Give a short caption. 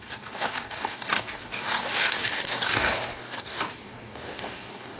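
Wrapper of a chewy-candy stick pack crinkling and tearing as it is opened by hand: a run of irregular crackles and rustles.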